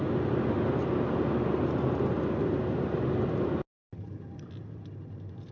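Road and tyre noise inside a car driving at highway speed, loud and even with a steady hum. About three and a half seconds in it cuts off abruptly and gives way to the much quieter noise of the car rolling slowly.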